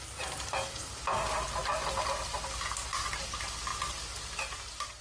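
Chopped okra tipped into a pan of shallots, green chillies and curry leaves frying in coconut oil: a steady sizzle with the pieces landing and the ladle clacking against the pan, the loudest a sharp clack about a second in.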